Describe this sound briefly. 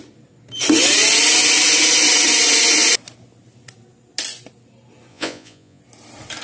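Cordless drill driving screws into an aluminium angle bracket.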